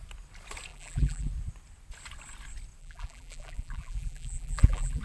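Feet and hands moving through shallow muddy water: soft sloshing and splashing over an uneven low rumble, with a sharp thump about four and a half seconds in.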